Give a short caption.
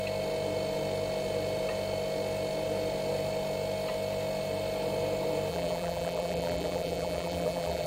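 Refrigerator running with a steady hum: one clear mid-pitched tone over a lower, even drone.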